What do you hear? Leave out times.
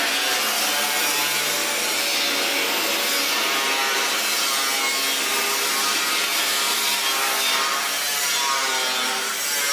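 Power tool grinding stainless steel, its pitch wavering as it is pressed against the metal.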